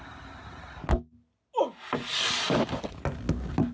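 Camera being handled and set on a tabletop: a sharp knock about a second in, a brief dead silence, then rubbing and rustling against the device and two more knocks near the end.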